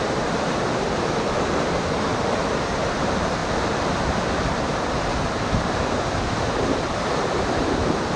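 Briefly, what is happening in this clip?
River whitewater rushing steadily over a rocky drop, a constant full roar of churning rapids.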